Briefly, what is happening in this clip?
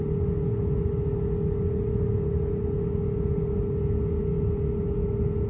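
Airbus A320's jet engines at taxi power, heard inside the cabin.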